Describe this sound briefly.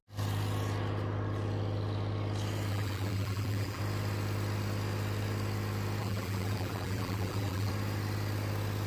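Massey Ferguson tractor engine running steadily with a constant low hum.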